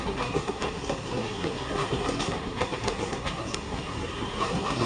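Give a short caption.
Amtrak Superliner bilevel passenger cars rolling past, a steady rumble with the wheels clicking over the rail joints.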